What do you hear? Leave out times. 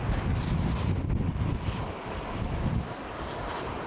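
Twin turbofan engines of an Embraer regional jet spooling up for its takeoff roll.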